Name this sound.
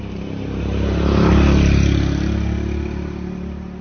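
vehicle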